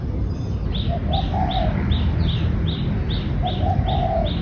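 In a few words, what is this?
dove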